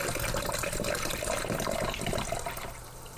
Sound effects > Natural elements and explosions
WATRPour Water Pouring, Into Cup Nicholas Judy TDC
Water pouring into plastic cup.
cup, Phone-recording, plastic, pour, water